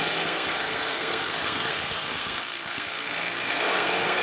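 Makita 18-volt cordless impact driver hammering a 4-inch square-drive deck screw into solid wood: a rapid, continuous rattle of impacts that stops abruptly at the end as the screw is driven home.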